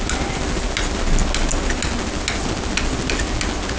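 Light, irregular clicks of a stylus tip tapping on a pen tablet as words are handwritten, a few a second, over a steady low hum.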